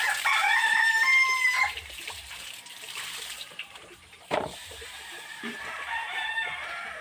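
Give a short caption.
Roosters crowing.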